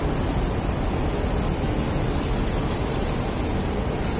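Steady background noise, heaviest in the low end, with no distinct events standing out.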